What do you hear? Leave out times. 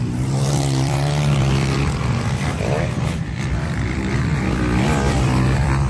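Several motocross bikes racing on a dirt track, their engines revving up and down as they pass through corners, heard in a series of abruptly cut shots.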